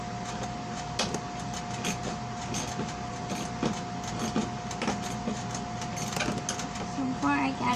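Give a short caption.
Irregular clicks and clinks of a hand wrench and screwdriver working the bolts of a wagon during assembly, over a steady hum.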